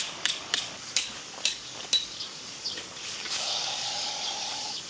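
A hammer driving a metal tent peg: about six sharp, ringing blows in the first two seconds, spacing out as they go. Near the end comes a steady hiss lasting about a second and a half.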